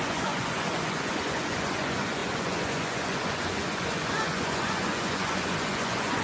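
Rushing water of a shallow stream cascade at a waterfall, a steady full hiss.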